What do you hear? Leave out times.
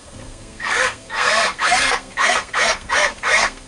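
Cordless drill/driver pulsed in short bursts while driving a mounting screw through the dishwasher's side bracket into the cabinet.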